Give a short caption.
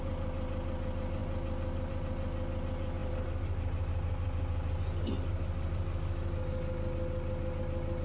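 JCB 3DX backhoe loader's diesel engine idling steadily, heard from inside the cab: a constant low rumble with a steady whine above it, and a few faint clicks.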